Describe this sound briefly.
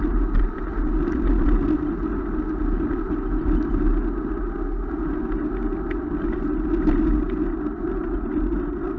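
Wind buffeting the microphone and tyre rumble from a mountain bike ridden on an asphalt road, with a couple of sharp knocks.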